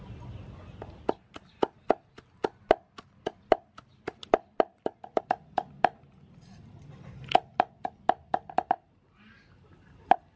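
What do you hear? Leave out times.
Cleaver chopping red chili peppers into a paste on a round wooden chopping block.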